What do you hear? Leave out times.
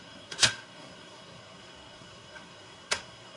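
Two sharp clicks from the lid of a Mr D thermal cooker as it is pressed down and sealed.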